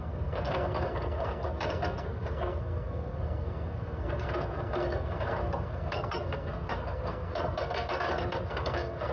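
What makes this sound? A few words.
hydraulic breaker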